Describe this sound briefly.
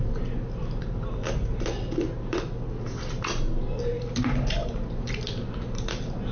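Close-up eating sounds: lips smacking and sucking as snow crab meat is pulled from the shell and fingers are licked, a string of short wet clicks.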